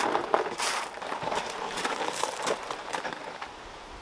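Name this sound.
footsteps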